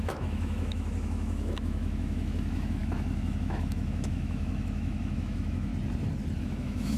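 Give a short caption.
1967 Chevrolet Camaro's engine and exhaust running in a steady low drone while driving.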